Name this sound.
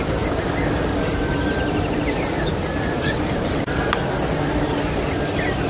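birds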